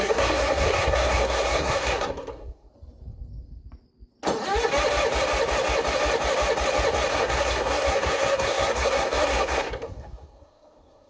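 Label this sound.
tractor engine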